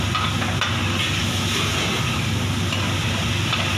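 A steel ladle stirring a simmering cream white sauce in a frying pan, the sauce hissing steadily, with a couple of clicks of the ladle against the pan about a second in. A steady low hum runs underneath.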